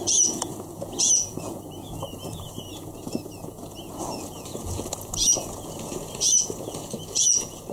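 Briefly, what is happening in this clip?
Newly hatched quail chicks peeping.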